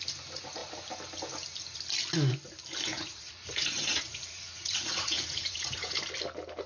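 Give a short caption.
Tap water running into a bathroom sink.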